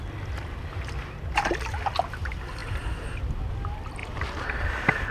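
Wind rumbling on an action camera's microphone, with scattered small clicks and knocks from handling and movement.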